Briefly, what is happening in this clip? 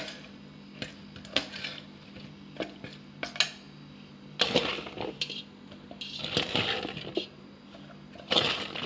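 Cauliflower florets being added to a stainless steel bowl of wet spiced batter and mixed by hand: irregular clinks and knocks of steel bowl and plate with wet mixing noises, over a faint steady low hum.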